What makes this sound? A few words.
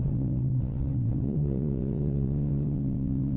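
car engine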